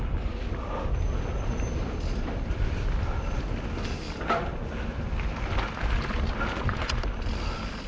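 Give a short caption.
Mountain bike riding along dirt singletrack: the tyres rolling over the trail and the bike rattling over bumps. A steady low rumble runs throughout.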